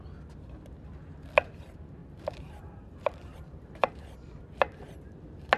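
Kitchen knife chopping pineapple into big chunks, each cut ending in a knock on a wooden cutting board. There are six evenly spaced chops, then a quicker few near the end.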